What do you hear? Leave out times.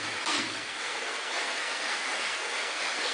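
Hammer nailing wooden wall cladding boards.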